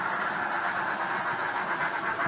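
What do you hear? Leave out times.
HO scale model train running on sectional track, a steady rolling rumble of the wheels heard close up from a camera riding on one of the hopper cars.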